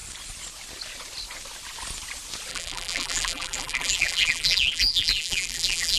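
Birds chirping: many short, high calls over a faint background hiss, growing busier and louder over the second half.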